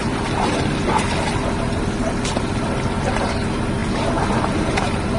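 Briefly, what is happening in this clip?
Steady low drone of an idling engine, with a few faint short ticks.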